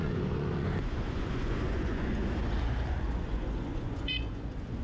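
A motorcycle engine running close alongside a moving bicycle, cut off abruptly about a second in. Then steady wind and road noise from the moving bicycle, with one short high-pitched tone about four seconds in.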